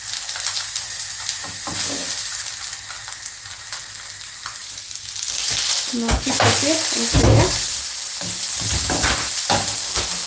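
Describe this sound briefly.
Paratha on an egg coating frying in a non-stick frying pan, sizzling steadily with scattered light clicks.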